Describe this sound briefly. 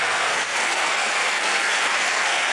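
A large audience applauding steadily, with a few whoops of cheering, as the skit ends and the stage goes dark.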